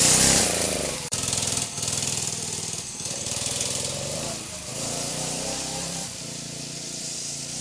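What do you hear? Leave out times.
Single-cylinder 79cc Harbor Freight 2.5 hp four-stroke engine on a homemade go-kart, governor removed, running with its pitch rising and falling as it is driven around.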